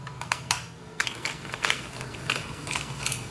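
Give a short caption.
Irregular sharp plastic clicks and rattles as a small toy RC helicopter with a metal frame is handled and pulled free of its plastic box tray.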